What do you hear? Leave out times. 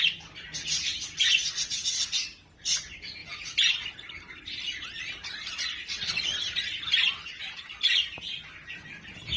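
A flock of budgerigars chattering and warbling.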